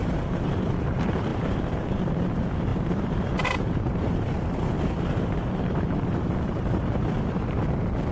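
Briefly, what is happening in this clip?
Heavy wind rushing over the camera's microphone while riding a Honda ADV160 scooter at speed, with the scooter's single-cylinder engine running steadily underneath.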